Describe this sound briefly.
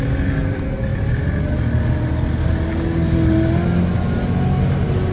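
A motor vehicle engine running steadily.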